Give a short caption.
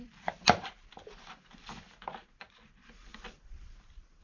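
Handling noise: crinkles and clicks of rubber-coated work gloves and a plastic bottle.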